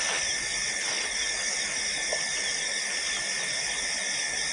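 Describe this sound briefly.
Dense, steady chorus of night insects, a high-pitched shimmering trill with no break.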